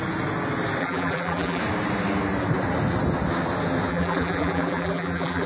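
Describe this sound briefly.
Jet airliner flying low overhead.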